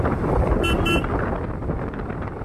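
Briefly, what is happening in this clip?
Riding a motorcycle through city traffic: a continuous rush of wind and engine noise.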